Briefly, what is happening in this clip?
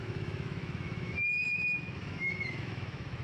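Motorcycle engine running at riding speed, with a rapid, even exhaust pulse. A few short high chirps sound over it.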